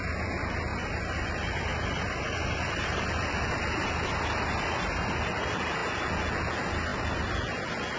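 Steady rush of heavy rain and floodwater running over a flooded street, with a low hum underneath.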